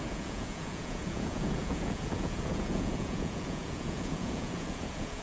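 Rough surf breaking and washing along the shore, with wind buffeting the microphone.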